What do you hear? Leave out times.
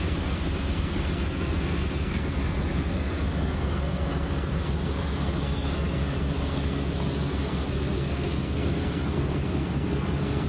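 The B-25's two Wright R-2600 twin-row radial engines running, a loud, steady drone heard from inside the fuselage.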